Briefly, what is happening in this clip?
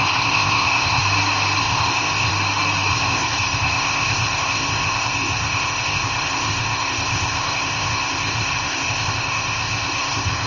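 FDT6000 brake disc lathe running, turning a brake disc while its cutting tool skims the disc face, with a steady low hum from the machine throughout.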